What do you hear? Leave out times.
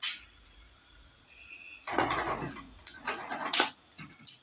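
Small hot peppers charring in a dry pan over a gas flame.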